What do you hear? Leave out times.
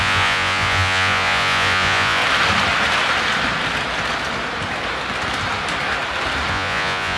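HO scale model train cars rolling on sectional track, a steady rain-like hiss with faint low knocks from the wheels.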